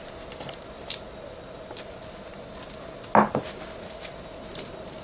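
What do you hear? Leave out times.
Kitchen handling sounds while food is prepared: a spell of rustling, a quick run of light knocks.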